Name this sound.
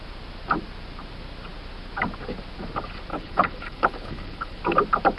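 water lapping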